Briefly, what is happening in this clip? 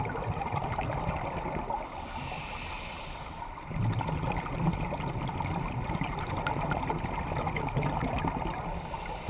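Scuba diver breathing through a regulator underwater.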